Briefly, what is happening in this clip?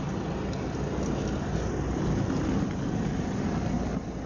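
Idling road-vehicle engine with steady traffic noise.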